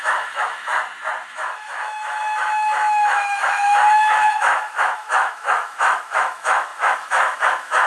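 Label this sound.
model locomotive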